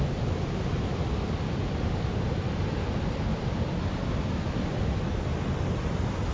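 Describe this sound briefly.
A waterfall's steady, loud rush of falling water, an even, unbroken noise.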